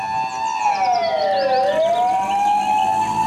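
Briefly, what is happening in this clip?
Japanese ambulance siren: the two-tone hi-lo "pee-poh" steps between two pitches.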